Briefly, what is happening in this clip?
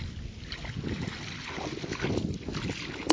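Wind buffeting the microphone over the sloshing and splashing of shallow muddy water as someone wades and gropes in it by hand.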